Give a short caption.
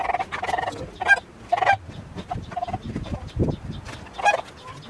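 Chickens clucking over and over, with frequent short knocks and scrapes of litter being cleared out of the coop by hand and shovel.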